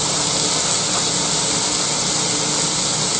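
Meat sizzling on the cast-iron grate of a charcoal-fired Lodge portable grill, a steady hiss that fades out near the end.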